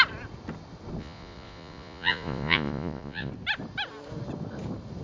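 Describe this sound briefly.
Seven-week-old puppies yipping.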